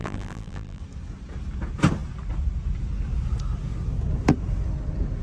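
A car driving on a rough, unpaved road, heard from inside the cabin as a steady low rumble of engine and tyres. Three sharp knocks come through, about two seconds apart.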